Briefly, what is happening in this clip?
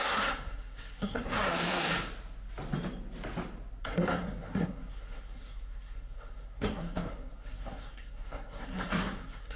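Chunks of broken concrete rubble being picked up and dropped into a plastic bucket.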